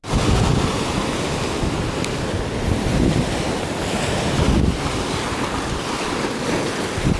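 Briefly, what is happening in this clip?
Ocean surf breaking and washing over rocks, a steady rushing with heavier surges, and wind buffeting the microphone.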